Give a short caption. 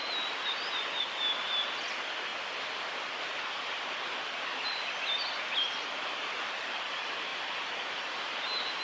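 Male blue-and-white flycatcher singing.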